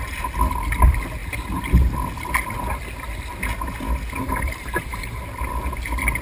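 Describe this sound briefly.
Kayak paddle strokes.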